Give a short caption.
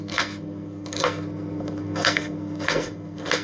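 Chef's knife chopping celery on a chopping board.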